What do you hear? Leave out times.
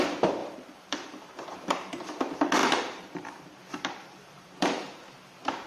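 Plastic body cover of a Yamaha Mio Soul i 125 scooter being pulled loose by hand.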